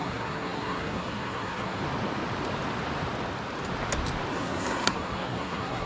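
A steady rushing hiss of outdoor background noise, with a few sharp clicks about three and a half and four and a half seconds in.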